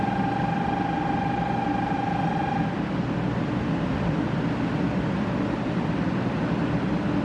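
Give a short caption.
A 500 series Shinkansen trainset standing at the platform, its onboard equipment running with a steady hum and a high whine.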